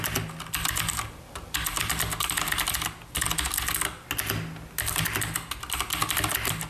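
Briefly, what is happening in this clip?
Fast, continuous typing on an AKKO 3108S full-size mechanical keyboard with Cherry MX Blue switches and PBT double-shot keycaps: a dense stream of clicky keystrokes, broken by a few brief pauses.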